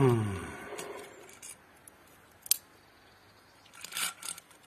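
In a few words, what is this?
metal canteen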